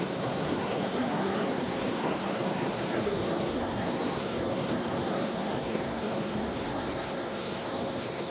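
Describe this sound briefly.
Loud, steady rush of water from the stream inside a limestone cave.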